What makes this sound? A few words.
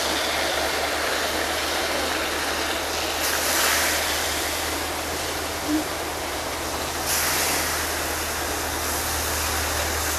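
frying tortillas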